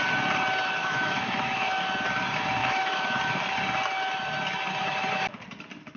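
Electric hand mixer running at a steady whine, its beaters churning cake batter in a steel bowl. The motor cuts off near the end and the sound fades away.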